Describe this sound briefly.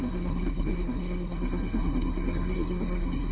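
Kawasaki Brute Force ATV engine idling steadily.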